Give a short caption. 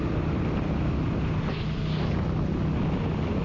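Motorcycle riding at a steady speed: the engine's steady low drone under loud wind rush on the microphone.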